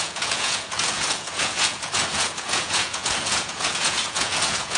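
Shuttle loom weaving cotton saree cloth: a loud, steady mechanical clatter with sharp strikes of the shuttle and beater coming a few times a second.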